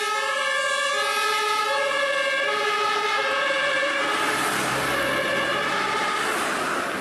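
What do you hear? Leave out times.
A compressed-air two-tone emergency horn (Pressluft-Martinshorn) on an ambulance service vehicle sounds its even alternating high-low tones.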